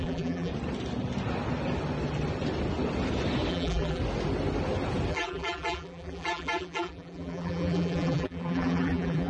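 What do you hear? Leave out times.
Steady engine and road noise inside a moving bus.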